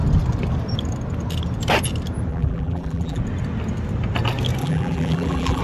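Light metallic jingling and clicking from a moving bicycle rattling over the pavement, with one louder clank about two seconds in, over a low rumble of wind and passing traffic.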